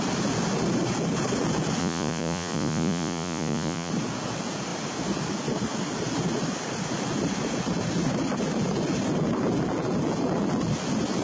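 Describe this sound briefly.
Steady rushing of ocean surf, with wind buffeting the microphone.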